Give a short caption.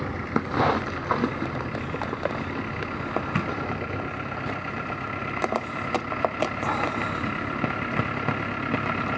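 Land Rover Defender 110's engine running as it drives along a muddy dirt track, steady, with a few scattered clicks and knocks.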